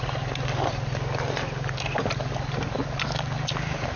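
Close-up eating sounds: crusty bread being bitten and chewed, with many small crunchy clicks. A steady low hum runs underneath.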